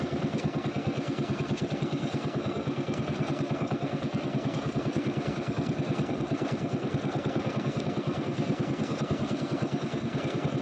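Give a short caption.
Small boat engine of a motorized outrigger banca running steadily underway, a loud even drone with a fast, regular pulse.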